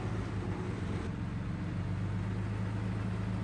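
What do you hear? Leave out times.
Dump truck's diesel engine running steadily with a deep rumble.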